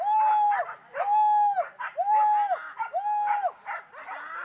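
Hunting dog baying at a wild boar it is holding at bay: about five drawn-out barks, roughly one a second, each held at the same pitch, with fainter barks between them.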